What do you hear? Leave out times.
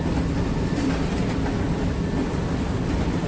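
Escalator running: a steady low mechanical rumble with a few faint clicks from the moving steps.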